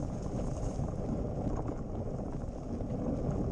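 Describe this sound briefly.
Wind rumble on the microphone of a camera mounted on a mountain bike's handlebar, mixed with the knobby tyre rolling over a rough dirt track, with scattered small knocks and clicks from the moving bike.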